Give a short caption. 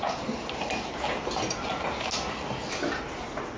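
Irregular light clicks and ticks from Doberman dogs moving about and eating on a tiled floor around their steel food bowls.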